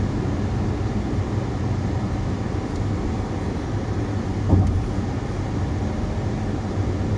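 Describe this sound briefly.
A car driving on the road.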